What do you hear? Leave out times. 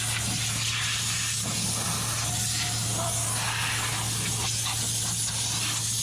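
Compressed-air blow gun hissing as it blows air across a masked truck panel to dry it off before painting. A steady low hum runs beneath.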